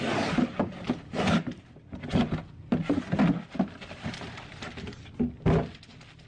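A cardboard shipping box being opened and unpacked: the flaps scrape, and the wrapping inside rustles and crinkles, with a run of sharp scrapes and knocks. The loudest knock comes near the end.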